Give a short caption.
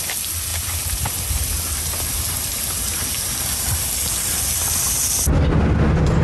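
A lawn sprinkler head shooting a jet of water, a steady high hiss that starts and stops abruptly; outdoor background with a brief voice before and after it.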